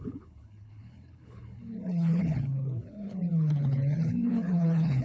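Male lion roaring: loud, low, drawn-out moaning calls that rise and fall in pitch, starting about one and a half seconds in and repeating with short breaks.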